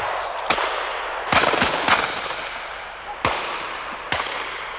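A series of shotgun shots echoing among trees: one about half a second in, three in quick succession about one and a half seconds in, then two more spaced about a second apart.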